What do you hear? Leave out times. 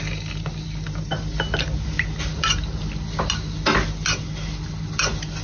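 A metal ring-pull can being opened by hand, heard as a few sharp clicks and knocks.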